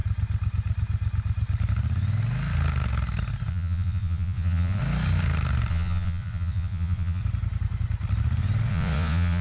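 Triumph Bobber Black's 1200cc liquid-cooled parallel-twin engine idling, heard close to the muffler, then revved three times, each rev rising and falling back to idle.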